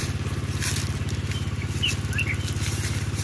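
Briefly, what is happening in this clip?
A motor runs with a steady low drone.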